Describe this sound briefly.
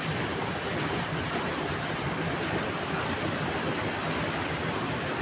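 Steady rushing of a river flowing close by, an even wash of water noise with a constant high hiss over it.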